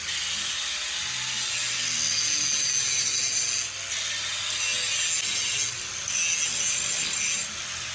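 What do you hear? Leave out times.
Handheld grinder cleaning up the steel motor mounts on a go-kart frame, its high motor whine dipping and recovering as it bites into the metal.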